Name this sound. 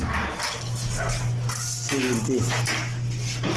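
tape measure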